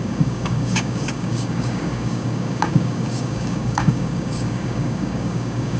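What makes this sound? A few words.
computer mouse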